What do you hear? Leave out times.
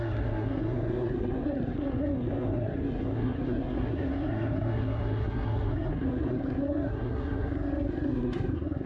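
2023 Yamaha XT-250's air-cooled single-cylinder four-stroke engine running steadily under way at low trail speed.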